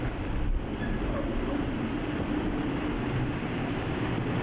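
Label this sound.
vehicle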